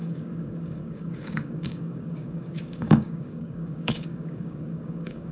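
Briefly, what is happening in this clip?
Hand workbench sounds during a drone frame and prop-guard repair.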